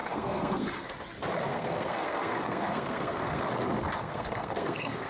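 Skateboard wheels rolling over pavement: a steady rolling noise with scattered clicks, getting abruptly louder about a second in.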